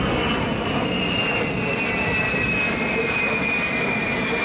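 Boeing E-8C Joint STARS, a four-engine 707-based jet with TF33 turbofans, flying overhead: a steady jet-engine noise with a high whine that slowly falls in pitch as it passes.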